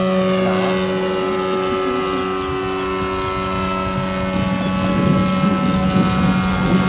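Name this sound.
model airplane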